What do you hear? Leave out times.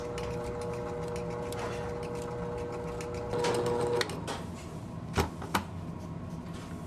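Stand mixer's motor running steadily while its wire whisk beats a mixture in a steel bowl.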